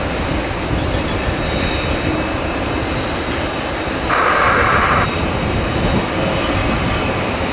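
Steady jet engine noise of an Airbus A320-200 airliner arriving to land. A brief hiss cuts in about four and a half seconds in and lasts about a second.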